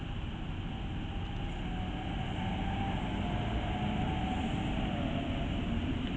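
Locomotive-hauled passenger train passing over a level crossing: a steady rumble that grows louder as it comes through. A whine rises above the rumble about one and a half seconds in and fades near the end.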